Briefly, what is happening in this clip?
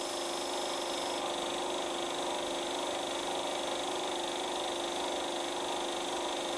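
A steady, unchanging mechanical drone with constant hum tones and hiss.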